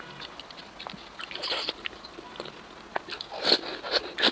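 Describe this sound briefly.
Close-up eating sounds of wide noodles in a thick sesame sauce: wet slurps and chewing in several short bursts, with small clicks of a wooden spoon against the ceramic bowl.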